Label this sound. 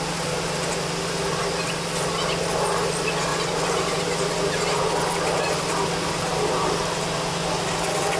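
pencil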